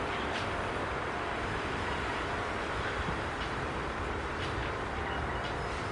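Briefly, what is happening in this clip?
Steady outdoor ambient noise at an open-air stadium, with a fluttering low rumble underneath and a few faint distant ticks and tones.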